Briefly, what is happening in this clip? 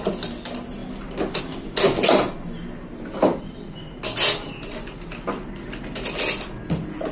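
Scattered clicks and knocks from a wall fan's wire guard and parts being handled, irregular and sharp.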